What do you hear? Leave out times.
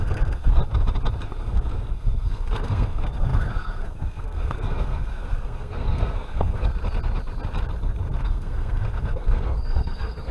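Wind buffeting the microphone of a chest-mounted action camera, an uneven low rumble.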